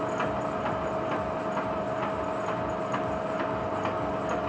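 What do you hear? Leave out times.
Milling machine spindle turning at about 120 RPM as its cutter cuts a spline into a motorbike shaft held in a dividing head: a steady whine from the machine with light, irregular ticking from the cut.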